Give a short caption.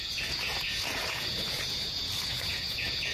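Steady, high-pitched chorus of insects.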